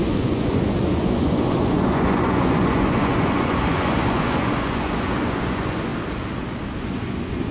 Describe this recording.
At the beach, Sound of the waves, Zoom H2n MS+XY